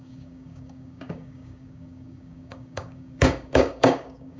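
Hammer striking a small flathead screwdriver set against a ball bearing inside a brushless drone motor's base, to knock the bearing out of its seat. A few light taps come first, then four sharp, ringing strikes in quick succession near the end.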